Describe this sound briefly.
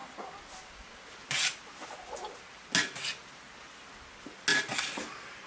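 Metal kitchenware clinking and clattering while food is handled: a run of short, sharp knocks.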